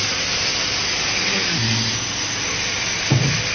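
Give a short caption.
A steady hiss of background noise.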